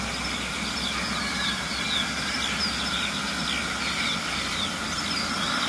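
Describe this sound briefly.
Stainless steel steam juicer heating grapes on a stovetop.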